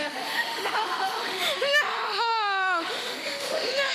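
Young teenagers' voices: excited chattering and squealing, with one long high-pitched squeal a little past the middle.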